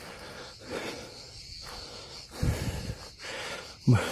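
A person breathing close to the microphone while walking, with a few soft low thumps of footfalls or camera handling.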